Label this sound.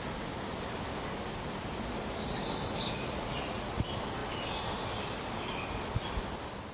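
bird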